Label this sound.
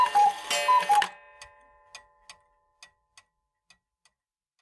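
clock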